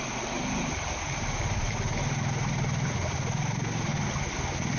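Steady running and lapping water in a concrete hot-spring tank, with a low rumble underneath and a faint steady high whine.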